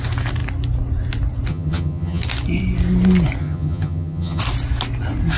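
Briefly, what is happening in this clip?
Plastic wrapping crinkling and rustling in irregular bursts as wrapped items are handled, over a steady low hum.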